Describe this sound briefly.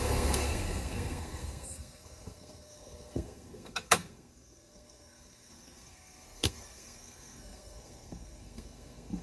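Fire truck engine running steadily with a deep rumble.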